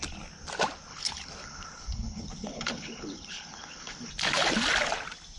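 Light clicks and handling noises as a bass is unhooked, then a splash and slosh of water about four seconds in as the fish is released over the side of the boat. A heavy low thump near the end.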